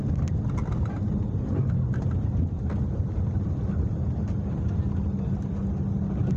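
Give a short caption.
Inside a moving intercity bus: a loud, steady low rumble of engine and road noise, with scattered light rattles.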